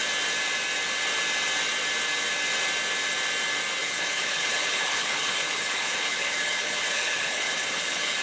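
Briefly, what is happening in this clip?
KitchenAid Heavy Duty stand mixer running steadily, its wire whisk beating egg whites to a foam in a stainless steel bowl. A constant motor and gear whine with a steady high tone, unchanging throughout.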